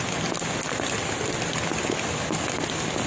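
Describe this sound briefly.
Rain falling on forest foliage.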